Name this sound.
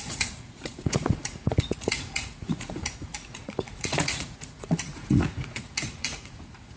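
ratchet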